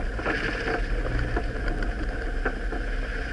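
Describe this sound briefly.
A vehicle's engine running steadily as it drives along a rough dirt track, with scattered knocks and rattles from the bumps and some wind on the microphone.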